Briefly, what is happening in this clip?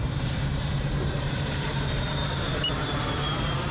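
Freewing F-22 Raptor RC jet's 90mm electric ducted fan passing overhead: a high, steady fan whine that slides down in pitch as it goes by, with a rushing whoosh at the pass.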